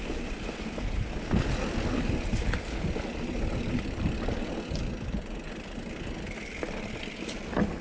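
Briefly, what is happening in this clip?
Mountain bike riding down a rocky trail: tyres running over rock and gravel with frequent knocks and rattles from the bike over bumps.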